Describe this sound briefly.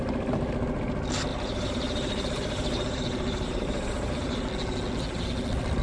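Suzuki 2.5 hp four-stroke outboard running steadily at trolling speed.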